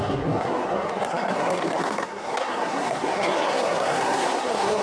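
Skateboard wheels rolling along pavement, a steady rough rumble, with sharp clacks about a second and a quarter and two and a half seconds in.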